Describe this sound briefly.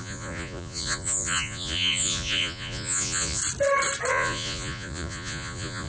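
Guinea pig biting and chewing a slice of raw apple: crisp, irregular crunching clicks in short clusters.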